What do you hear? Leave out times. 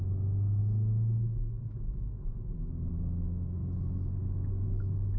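Hyundai i20 N's turbocharged 1.6-litre four-cylinder heard from inside the cabin, pulling through the gears: its note climbs, drops back at each shift and climbs again, over a steady low rumble of road noise.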